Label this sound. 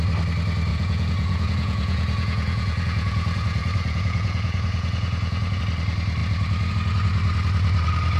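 motorcycle engine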